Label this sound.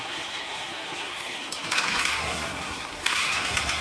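engine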